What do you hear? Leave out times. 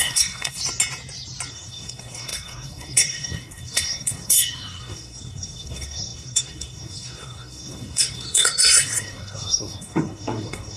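Small metal parts and a hand tool clinking and ticking against a TL43 two-stroke brush-cutter engine as it is put together by hand: irregular light metallic taps, some in quick clusters, over a steady low hum.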